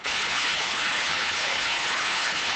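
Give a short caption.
Steady, even rushing noise of an Aero L-39 Albatross jet in a climb, its turbofan and the airflow heard from the cockpit.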